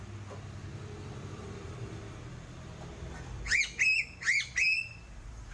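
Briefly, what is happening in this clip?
Sulawesi piping crow calling.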